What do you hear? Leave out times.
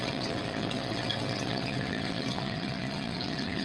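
Fish-tank aeration and filtration: a steady churn of air bubbles and moving water over a constant low electrical hum from the tank's pump.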